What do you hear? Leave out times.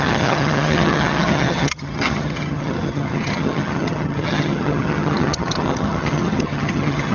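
Steady city traffic and road noise heard from a moving bicycle.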